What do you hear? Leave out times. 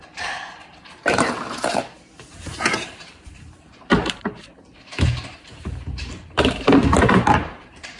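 Plastic slime tubs being handled on a wooden table: picked up, turned and set down, giving a run of irregular thunks, clicks and scrapes.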